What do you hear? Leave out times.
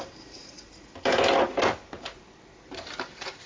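Cardstock strip being handled and pushed into place on a plastic scoring board.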